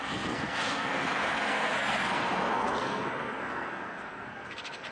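A car driving past on the road: its tyre and engine noise swells to a peak about one and a half seconds in, then fades away as it recedes.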